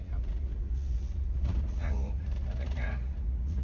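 Mercedes-Benz intercity coach driving on the road, heard from inside the cabin at the front: a steady low engine and road rumble.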